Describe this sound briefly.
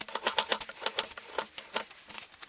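A hand chisel paring and chopping thin mahogany strips held in a metal bench vise: a long run of short scraping cuts and small clicks.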